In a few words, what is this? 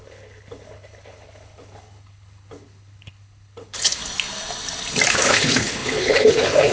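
water tap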